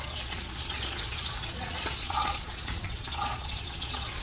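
Steady sizzling hiss of fish frying in hot oil, with one sharp tap of a kitchen knife on a plastic cutting board a little before the three-second mark while dalle chillies are sliced.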